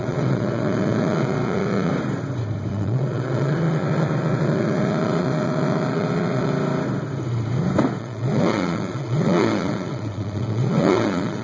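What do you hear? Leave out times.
Chevrolet small-block 383 stroker V8 with a stage 2 roller cam, running on an engine run stand through headers and mufflers.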